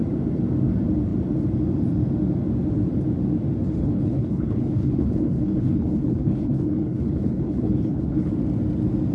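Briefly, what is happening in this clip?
Steady cabin noise of a jet airliner in flight, heard at a window seat beside the wing engine: an even, unbroken roar with a low steady hum.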